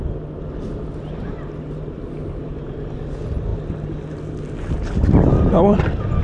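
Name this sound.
trolling motor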